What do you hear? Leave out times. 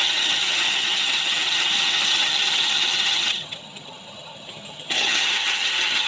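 Electric juicer-blender motor running at high speed, whipping eggs, sugar and vanilla essence into a smooth liquid so the sugar grains dissolve.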